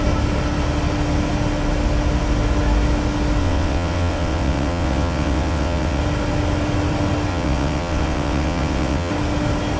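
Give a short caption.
Boeing 747-400F's four jet engines on final approach: a steady rumbling drone with a constant low hum.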